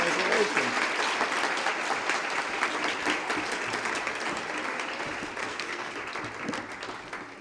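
Audience applauding, the clapping gradually thinning and fading away toward the end.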